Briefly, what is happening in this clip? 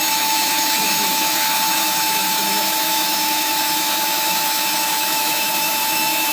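Protective-film roll cutting machine running, its circular blade cutting through a spinning roll of plastic film: a steady machine whine of several held tones over a hiss.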